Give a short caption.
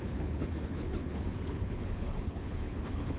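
Norfolk Southern diesel freight locomotive blowing its horn as it approaches the grade crossing.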